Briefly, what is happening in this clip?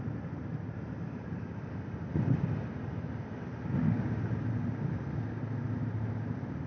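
Low steady hum of a large passenger ship's engines as the ship manoeuvres away from the pier.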